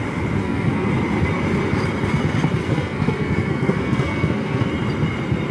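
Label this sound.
rail machinery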